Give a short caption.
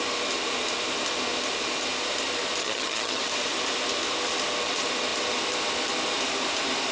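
Chinese 5 kW planar-style diesel air heater running: a steady whir from its fan and burner, its pitch drifting slightly, with a fast, even ticking typical of the fuel dosing pump.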